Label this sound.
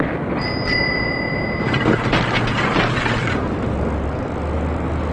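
footsteps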